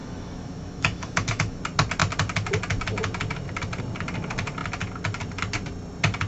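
Typing on a computer keyboard: fast runs of clicking keystrokes that start about half a second in, with a short pause near the end, over a low steady hum.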